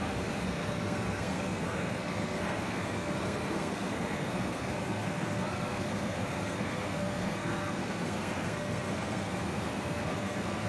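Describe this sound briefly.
Large CNC milling machine running a program: a steady mechanical hum and hiss with a few faint steady whining tones.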